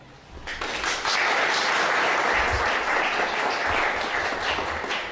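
An audience applauding, starting about half a second in and fading out near the end.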